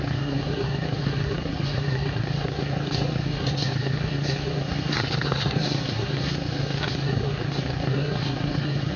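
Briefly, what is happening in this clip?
BMW 320d E90's four-cylinder diesel running through its exhaust with the rear silencer removed, heard at the tailpipes: a steady idle with a few faint ticks.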